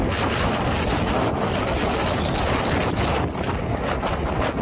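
Steady wind buffeting the microphone of a motorcycle moving at road speed, over the motorcycle's engine running.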